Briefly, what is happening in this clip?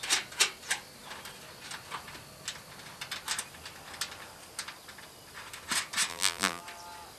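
Corrugated metal raised-bed panels clanking and rattling as they are handled, fitted and bolted together, with many small metallic clicks and knocks.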